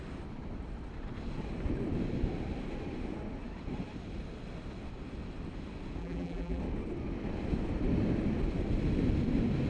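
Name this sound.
wind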